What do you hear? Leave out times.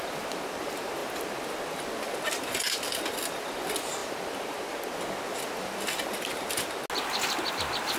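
Steady rush of flowing water.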